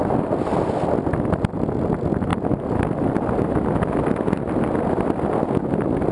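Steady wind rush buffeting the microphone of a GoPro carried on a Sky Surfer RC foam plane in flight.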